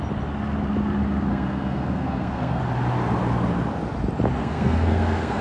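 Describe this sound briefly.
Heavy diesel truck engine running while driving, its note shifting up and down in steps.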